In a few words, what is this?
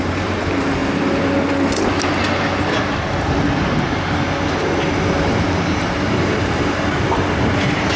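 construction machinery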